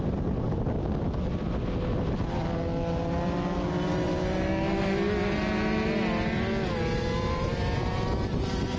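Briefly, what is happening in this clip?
Aprilia RS250 two-stroke V-twin race motorcycle at racing speed. Its engine note climbs through the revs and drops again several times, with a few short warbling stretches.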